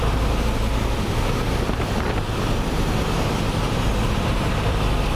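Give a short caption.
Single-engine light aircraft's piston engine and propeller running steadily, heard inside the cockpit with wind noise, on final approach to landing.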